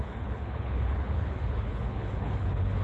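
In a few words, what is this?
water pump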